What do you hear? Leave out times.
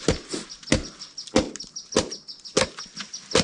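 A large knife blade chopping and splitting kindling from a wooden log.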